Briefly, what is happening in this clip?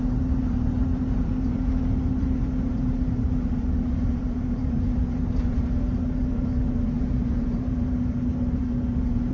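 Scania N230UB OmniCity bus's five-cylinder diesel engine running, heard from inside the bus: a steady drone with a strong hum whose pitch sinks slightly over the stretch.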